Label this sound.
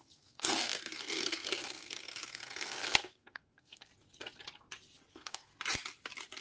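plastic film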